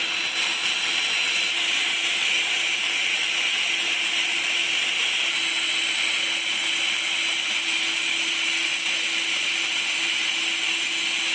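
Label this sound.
stand mixer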